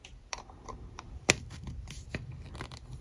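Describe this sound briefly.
Light clicks and short scratchy scrapes of nail-stamping tools being handled: a clear plastic stamper and a polish bottle knocking and rubbing against a metal stamping plate and silicone mat.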